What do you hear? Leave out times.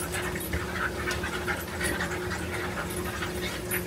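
A dog panting faintly, over a steady low hum.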